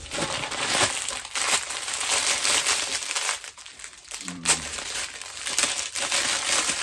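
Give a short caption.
Plastic bag crinkling and rustling as an individually bagged garment is handled and cut open with scissors.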